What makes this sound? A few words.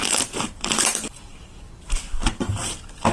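slime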